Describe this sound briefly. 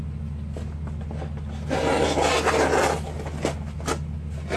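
Cardboard being handled and worked into a box.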